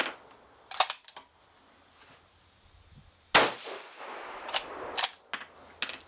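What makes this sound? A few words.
rifle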